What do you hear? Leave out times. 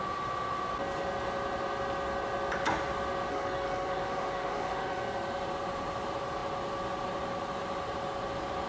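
Geared headstock of a Warner & Swasey No. 5 ram-type turret lathe running with a steady whine, with about ten short clunks as the speed and control levers are worked.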